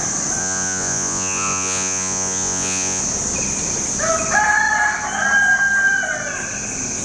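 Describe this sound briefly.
Roosters crowing again and again.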